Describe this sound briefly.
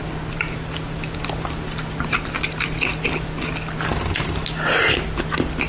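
Close-miked eating of cold bean-soup noodles: mouth chewing with small wet clicks and crunches.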